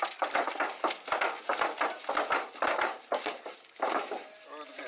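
Knife scraping the hair off a scalded pig's hide, a quick run of rasping strokes about two or three a second that eases off about four seconds in.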